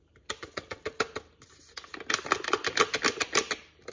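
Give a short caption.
A shake-mix packet crinkling, with rapid crackles and taps as the powder is shaken out into a NutriBullet blender cup. It starts quietly.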